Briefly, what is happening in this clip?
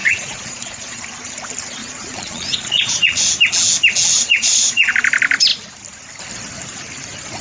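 A small songbird singing.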